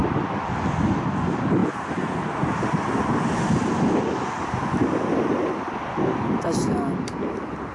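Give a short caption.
Airbus A320 jet engines passing close overhead on short final. The sound is loud.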